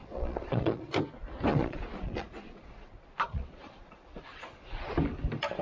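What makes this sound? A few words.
handling noise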